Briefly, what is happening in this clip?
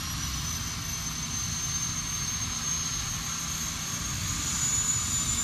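Medical helicopter running on the ground with its rotors turning, ahead of take-off.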